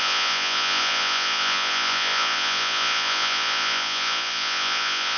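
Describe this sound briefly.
Handheld plasma cutter cutting steel plate: a steady hiss from the arc and its air jet.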